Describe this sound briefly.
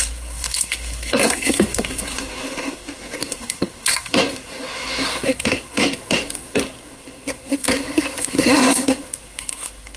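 Irregular small clicks, taps and scrapes of a steel screwdriver prying at the trigger switch inside the plastic housing of a cordless impact driver, with the housing knocking on the bench.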